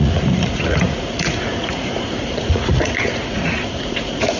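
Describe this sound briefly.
Close-up chewing of toasty baked cornstarch chunks: soft, scattered crunches and mouth clicks.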